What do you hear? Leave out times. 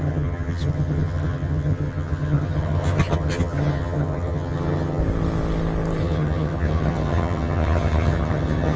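Titan Tornado light aircraft flying past, its engine and propeller droning steadily with the pitch shifting as it goes by. Wind rumbles on the microphone underneath.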